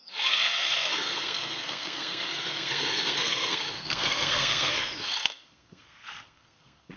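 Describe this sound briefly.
Power drill boring 1-inch holes through a poplar board with a spade bit, in two spells of steady drilling.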